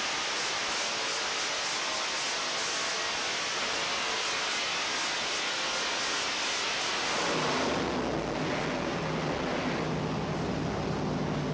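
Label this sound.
car engine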